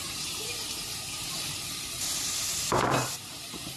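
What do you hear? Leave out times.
Spice paste and freshly added chopped green onion stalks sizzling steadily in an aluminium pot on a gas stove.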